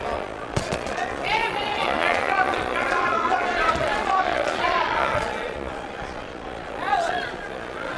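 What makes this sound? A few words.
crowd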